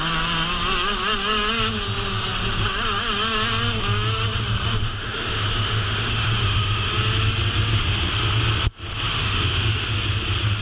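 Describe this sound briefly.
KZ2 shifter kart's 125cc two-stroke single-cylinder engine at racing pace, its revs climbing and dropping again and again through the lap, heard from the driver's helmet.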